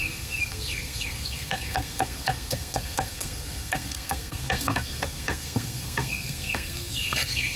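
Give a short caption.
Kitchen knife chopping on a thick wooden chopping board.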